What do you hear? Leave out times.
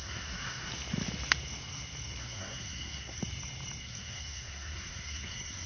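Night insects trilling steadily at a high pitch, over a low rumble from the handheld camera, with a few faint rustles and clicks.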